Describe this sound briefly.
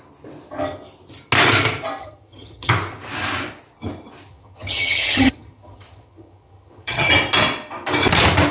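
Dishes and cutlery clinking and clattering as they are set one by one into a dishwasher's racks.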